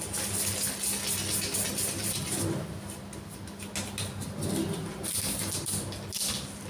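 Crinkling rustle of a disposable plastic glove and baking parchment as balls of cookie dough are rolled between the hands and pressed flat onto a lined baking tray. Several sharp crackles come about two-thirds of the way through.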